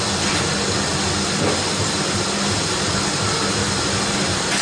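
Steady hiss of food cooking on the stovetop, with a couple of faint knocks.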